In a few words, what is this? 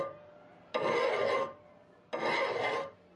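file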